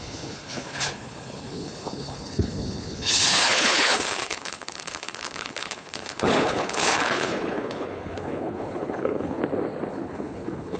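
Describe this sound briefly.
Two Funke Kometenschauer 20-gram firework rockets launching one after the other.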